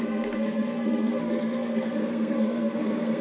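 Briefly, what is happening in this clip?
Electric ice cream maker's motor running with a steady hum, turning the paddle in the frozen freezer drum, while the liquid lemon sorbet mixture is poured in.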